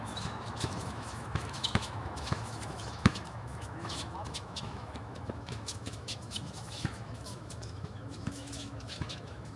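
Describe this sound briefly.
A basketball game on an outdoor court heard from a distance: scattered sharp knocks of the ball bouncing and footsteps shuffling on the hard surface.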